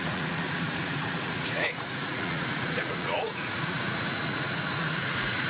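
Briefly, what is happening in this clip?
Steady running drone of a VFD-driven water booster pump motor, with a constant high-pitched whine over a low hum.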